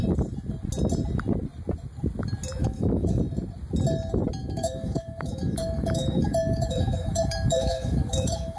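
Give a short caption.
Bells worn by a grazing flock of sheep, clanking irregularly and unevenly as the animals move and feed, over a low, uneven rumble.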